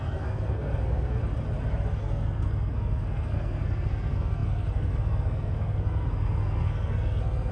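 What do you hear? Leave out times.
Steady low rumble of idling semi-truck diesel engines.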